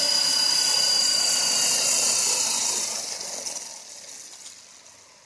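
A flybarless RC helicopter's motor and main rotor spinning down after landing: a high whine that drifts lower in pitch, holds for about three seconds, then fades out as the blades coast to a stop.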